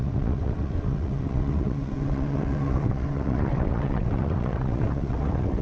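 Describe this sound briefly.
Twin Evinrude 200 hp E-TEC outboards running at speed, under heavy wind noise on the microphone.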